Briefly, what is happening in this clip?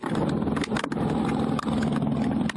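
Wind rushing and buffeting on a skydiver's onboard camera microphone during a parachute descent, a steady low rush broken by a few brief crackling dropouts.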